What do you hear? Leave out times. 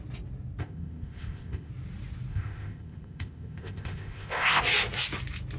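Clear plastic sleeve on a vinyl LP jacket crinkling and rubbing as hands handle the record and turn it over.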